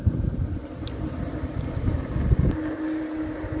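Wind buffeting the microphone of a camera moving along a road, an uneven low rumble. A faint steady hum joins about two-thirds of the way through.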